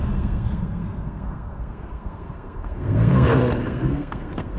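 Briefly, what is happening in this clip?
Irregular sharp clicks and light knocks from hand tools and hardware while a dog gate is fitted to a door frame.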